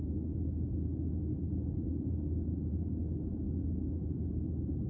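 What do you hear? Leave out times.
Cabin noise inside a Boeing 737 airliner in flight: the steady low rumble of the jet engines and the air rushing past the fuselage, unchanging throughout.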